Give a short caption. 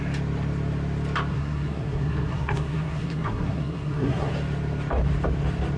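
Pneumatic nail gun fastening soffit boards overhead.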